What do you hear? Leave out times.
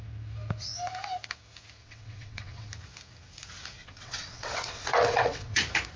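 Dry twigs crackling and snapping as a freshly lit wood fire catches under a sheet-metal cookstove.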